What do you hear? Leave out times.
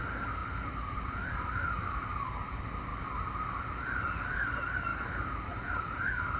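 Strong wind whistling across a kite-mounted camera: a wavering whistle that drifts up and down in pitch over a steady rush of wind.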